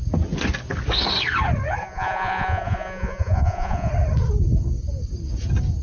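One long animal cry of about three seconds, starting about a second in, high at first and then sliding down in pitch, over a steady low rumble.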